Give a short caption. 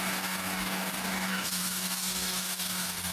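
Corded electric sander switched on, its motor humming steadily as it sands the floor along the wall.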